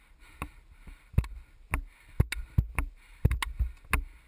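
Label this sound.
camera handling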